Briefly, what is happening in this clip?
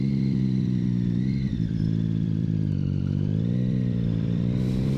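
Motorcycle engine running while the bike is ridden through turns.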